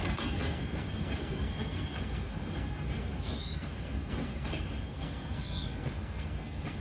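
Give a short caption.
Freight train of open-top gondola cars rolling past, its wheels clicking over the rail joints with a low rumble, growing fainter as the cars move off.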